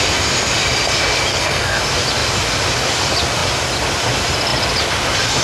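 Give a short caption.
JR 381 series electric train running slowly along the track with a steady low rumble.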